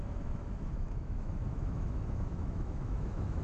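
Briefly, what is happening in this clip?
Honda CBR500R's parallel-twin engine running steadily at road speed, mixed with heavy wind rush on the microphone.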